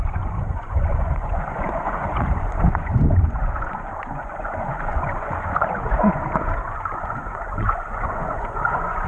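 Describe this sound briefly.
Muffled water sloshing and gurgling heard through an underwater camera, with irregular low thumps.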